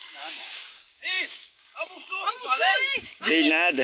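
Voices calling and talking, loudest near the end. In the first second, under them, a soft hissing rustle as a cast net is hauled in by its rope through grass at the water's edge.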